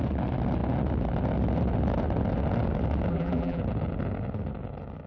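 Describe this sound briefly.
Rocket engine firing in space, a steady loud roar heaviest in the low end, as the upper stage burns after stage separation.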